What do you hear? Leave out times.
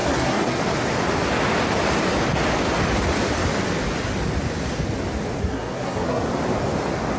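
Atlantic surf breaking and washing up a sandy beach in a steady rush, swelling and easing as the waves come in, with wind buffeting the microphone.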